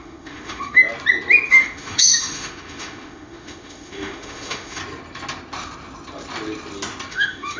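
Cockatiel whistling short rising notes in quick runs near the start and again near the end. A loud harsh burst comes about two seconds in, with soft chirps and clicks between.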